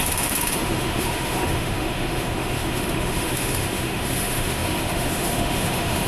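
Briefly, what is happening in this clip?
Cabin noise inside an express coach at highway speed: a steady drone of engine and tyres on the road, with a faint steady whine.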